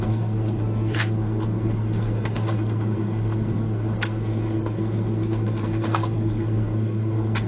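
Small, scattered clicks and ticks of hands handling a laptop's screen and plastic lid parts, over a steady low hum.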